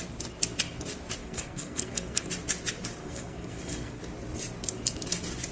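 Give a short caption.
Metal spoon scooping the seeds and stringy pulp out of a peeled canary melon half.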